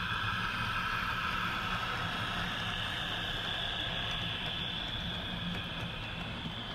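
HO-scale model train running close by: the steady whir of the locomotive's motor and the rolling of its wheels on the track, easing off a little near the end as the cars go past.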